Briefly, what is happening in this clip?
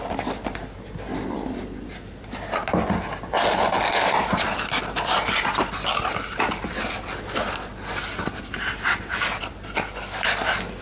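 Hands opening a small kraft cardboard box and handling the packaging inside: irregular rustling, scraping and crinkling of cardboard and wrapping.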